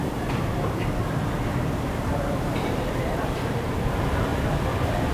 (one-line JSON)
{"title": "Ascolto il tuo cuore, città, I listen to your heart, city. Several chapters **SCROLL DOWN FOR ALL RECORDINGS** - Friday afternoon with barkling dog in the time of COVID19 Soundscape", "date": "2020-04-24 17:03:00", "description": "\"Friday afternoon with barkling dog in the time of COVID19\" Soundscape\nChapter LV of Ascolto il tuo cuore, città. I listen to your heart, city\nFriday April 24th 2020. Fixed position on an internal terrace at San Salvario district Turin, forty five days after emergency disposition due to the epidemic of COVID19.\nStart at 5:03 p.m. end at 5:35 p.m. duration of recording 31’59”", "latitude": "45.06", "longitude": "7.69", "altitude": "245", "timezone": "Europe/Rome"}